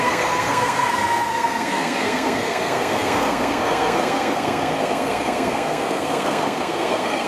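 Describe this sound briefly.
Electric locomotive hauling a rake of unpowered Tobu 500 series Revaty cars past at close range.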